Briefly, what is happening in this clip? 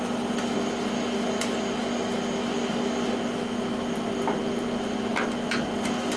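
A steady hum in a small workshop, with scattered light clicks and taps as tools and mower parts are handled.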